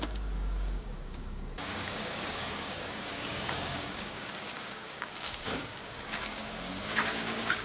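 A low in-cabin car rumble that cuts off abruptly about one and a half seconds in, then a red Mitsubishi Eclipse Spyder convertible's engine and its tyres hissing on wet pavement as it pulls away, with a few sharp clicks.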